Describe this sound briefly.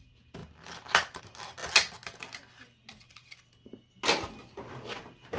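Clear plastic blister packaging crackling and snapping in irregular bursts as it is flexed and pulled to free cards from the tray.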